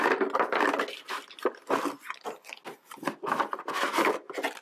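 Cardboard box and plastic-wrapped toy pieces rustling, crinkling and scraping as the contents are shaken and pulled out of the box, in a quick, irregular string of crackles and small knocks.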